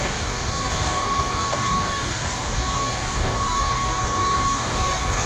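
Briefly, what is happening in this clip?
Lazy-river current swirling and lapping around a camera held at the water's surface, a steady rushing with small splashes, and faint voices in the background. A thin steady high tone comes and goes over it.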